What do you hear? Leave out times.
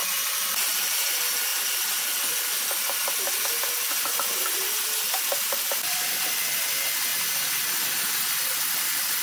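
Horizontal band sawmill running.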